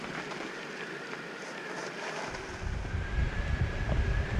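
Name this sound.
wind noise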